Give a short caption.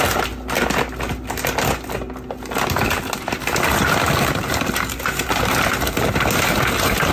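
Frozen seasoned French fries being poured from a plastic bag onto a parchment-lined baking sheet: hard fries clattering and rattling together, with the bag crinkling.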